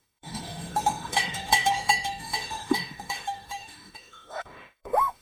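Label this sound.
horse, dog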